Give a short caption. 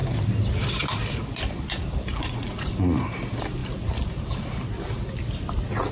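A person chewing raw beef and liver, with faint wet mouth clicks throughout.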